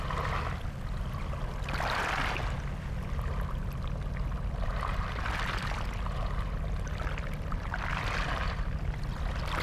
sea weaves through black mussels
Trieste, Italy, 8 September 2013, 16:41